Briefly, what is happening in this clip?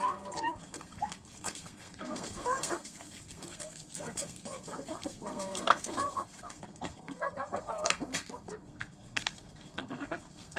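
A flock of backyard chickens clucking softly while they eat.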